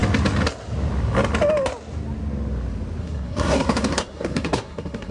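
Cruise traffic driving slowly past, led by a lowered Chevrolet Silverado pickup, with a steady low engine rumble and several short spells of rougher, crackly noise.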